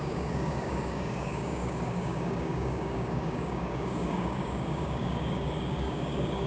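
Cabin noise of a rubber-tyred Bombardier light rail car running along its guideway: a steady, loud low rumble of tyres and drive.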